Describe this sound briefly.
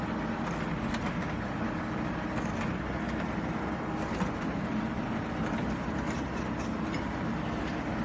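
Excavator's diesel engine running steadily under hydraulic work, heard from inside the cab, with a few short sharp knocks.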